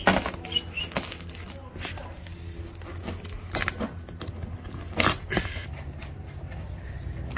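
A small knife cutting and prying into the laminated fiberglass skin of an RV roof, giving irregular crackling and snapping clicks as the skin breaks, over a steady low rumble.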